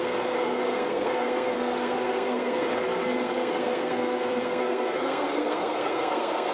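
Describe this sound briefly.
Vitamix blender running at speed, blending a sauce.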